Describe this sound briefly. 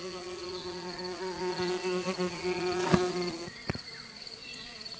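A flying insect buzzing close by, a steady low buzz that comes and goes as it passes.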